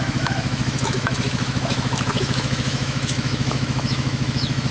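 A small engine running steadily with a fast, even throb, and water being poured and trickling near the basin.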